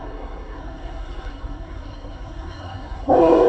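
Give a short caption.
CSX freight train's diesel locomotive sounding its multi-chime horn for a grade crossing.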